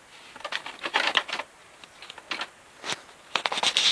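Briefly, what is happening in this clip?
Handling noise.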